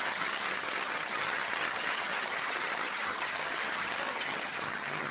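Audience applauding, steady and full, easing off right at the end.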